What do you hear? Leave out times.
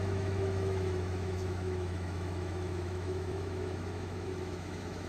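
Heavy diesel earthmoving machinery working dirt.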